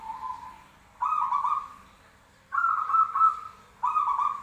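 Zebra dove (perkutut) cooing: three quick runs of short, rolling coo notes, each under a second long, with the tail of a lower, drawn-out coo at the start.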